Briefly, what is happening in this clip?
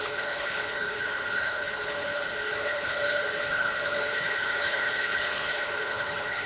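Dyson DC07 Origin upright vacuum cleaner running on carpet: a steady motor whine made of several tones, with scattered sharp clicks as grit and other debris are sucked up.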